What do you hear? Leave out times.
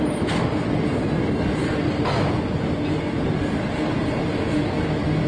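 Enclosed autorack freight cars rolling past close by: steady rumble and rattle of steel wheels on the rails.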